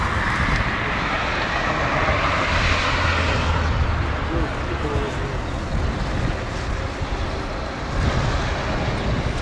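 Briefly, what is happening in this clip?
Road traffic on a nearby street: a steady low rumble from passing cars that swells and fades several times.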